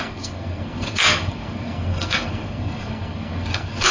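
Kitchen knife cutting down through a cucumber round and knocking on the cutting board: four or five short, sharp knocks about a second apart, the loudest a little over a second in.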